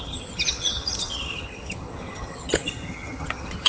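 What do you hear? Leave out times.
Small songbirds calling, with short repeated chirps and quick trills of a few notes, again and again. A few light clicks are scattered through.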